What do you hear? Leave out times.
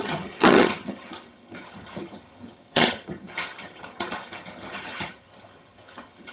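A hard-shell briefcase handled on a desk: a rushing scrape as it is moved.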